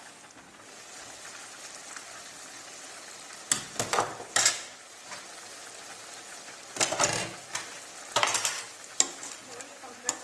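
Minced meat with onions and peppers frying in a stainless steel pot, a steady sizzle, with a few louder bursts of stirring about three and a half, seven and eight and a half seconds in.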